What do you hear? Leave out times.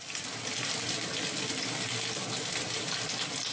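Stuffed green peppers frying in a pan.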